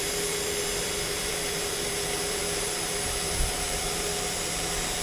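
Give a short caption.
A CNC router's 500-watt spindle running steadily, its motor fan slightly out of balance.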